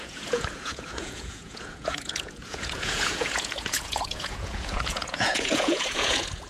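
Water splashing and sloshing as a large trout is let go from a landing net into shallow lake water, with the loudest splash about five and a half seconds in. Short knocks and rustles of handling the net and gear come close by throughout.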